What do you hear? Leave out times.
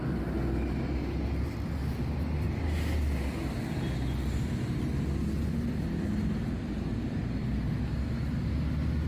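Steady low outdoor background rumble with no clear distinct events, of the kind made by distant traffic or wind on the microphone.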